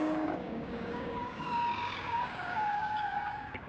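Car tyres squealing in a long, wavering squeal as a sedan spins and drifts, with its engine running underneath.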